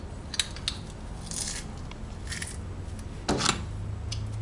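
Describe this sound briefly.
Metal garlic press being loaded with a clove and squeezed, its hinged handles clicking and clacking.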